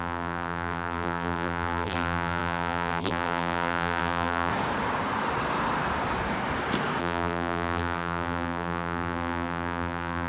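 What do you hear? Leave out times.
Road traffic on a wet multi-lane road: the tyre hiss of passing cars swells and fades several times, over a low rumble of wind on the microphone.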